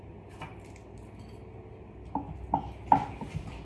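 Metal wire whisk knocking against a glass mixing bowl while whisking tahini with lemon juice: about four sharp clinks, starting about two seconds in, the third the loudest.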